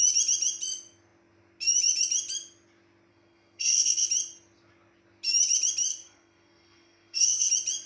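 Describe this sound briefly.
Caged white-eye (pleci) singing in breeding condition (birahi).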